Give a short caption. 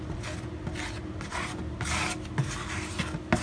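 Plastic squeegee dragged in repeated strokes over a guitar back, working epoxy pore filler into the wood grain, over a faint steady hum.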